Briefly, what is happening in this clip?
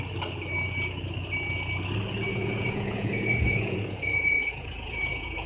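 A backhoe loader's diesel engine runs, its pitch rising and falling as it works.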